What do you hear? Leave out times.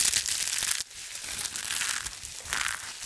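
Dry, brittle black soap shavings crushed and rubbed between the palms.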